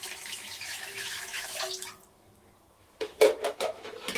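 Broth pouring in a stream from a measuring jug into a cast-iron Dutch oven to deglaze the browned vegetables, stopping about two seconds in. After a short quiet comes a quick series of sharp knocks.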